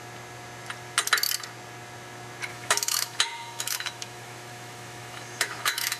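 Ratcheting wrench clicking in about five short bursts as flywheel bolts are run in snug, with metal-on-metal clinks, over a steady low hum.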